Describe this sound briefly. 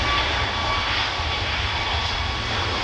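Jet airliner's engines spooling up to high thrust.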